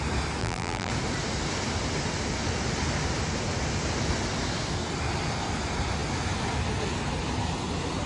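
Waterfall rushing: a loud, steady wash of white-water noise from the river pouring down a rocky gorge close by.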